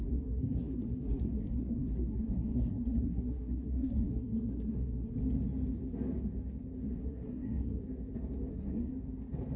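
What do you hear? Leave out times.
Cabin noise of a KTX high-speed train under way: a steady rumble with a constant low hum running through it.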